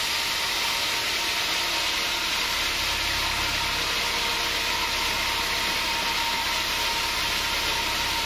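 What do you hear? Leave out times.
Band sawmill running steadily: the motor and band blade give a constant hiss with a thin steady whine.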